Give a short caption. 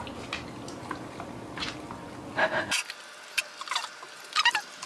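A Siberian husky and a Shiba Inu eating sticky, chewy dog cake. Scattered wet smacks and clicks come from their jaws and tongues as they chew and lick.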